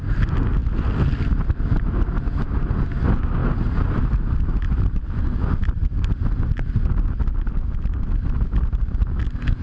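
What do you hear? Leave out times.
Jet ski running, heard as a loud, steady low rumble of wind and water noise on the microphone, with the engine's hum coming and going.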